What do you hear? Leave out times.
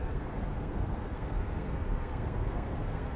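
Audi car moving slowly with a steady low engine hum.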